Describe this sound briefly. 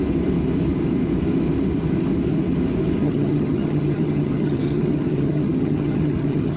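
Steady cabin rumble inside a Boeing 737-700 airliner taxiing on the ground, its CFM56 turbofan engines running at low taxi power, heard from a rear seat behind the wing. Faint steady tones sit over the rumble.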